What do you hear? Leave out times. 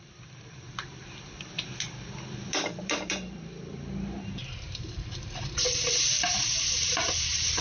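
A few sharp clacks of kitchen utensils.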